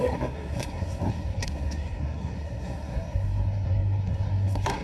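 A tennis ball bounced a few times on the hard court before a serve, then the racket strikes the ball in a sharp crack near the end, over a steady low rumble.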